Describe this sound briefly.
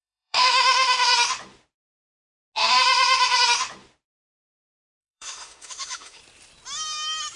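A series of animal calls.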